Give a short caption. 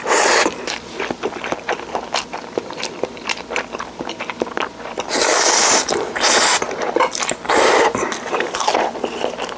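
A person slurping and chewing a mouthful of instant noodles.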